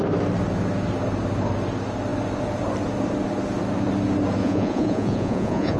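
Distant Boeing 737-600 jet engines (CFM56-7B turbofans) running with a steady rumble and hum as the airliner rolls along the runway, with a brief rush of noise just after the start.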